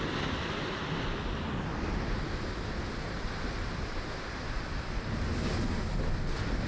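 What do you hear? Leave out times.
Sea surf washing in steadily, with wind buffeting the microphone.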